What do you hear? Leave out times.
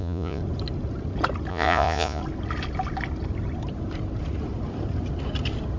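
Steady low rumble, likely wind and water at the shoreline.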